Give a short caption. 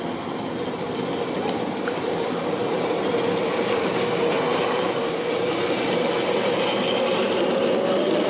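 LGB model electric locomotive's motor and gears whining steadily as the train runs through snow with its snow plow.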